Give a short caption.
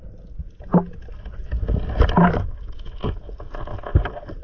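Water moving and gurgling around an underwater action camera, with irregular knocks and clicks from handling a speargun and gear.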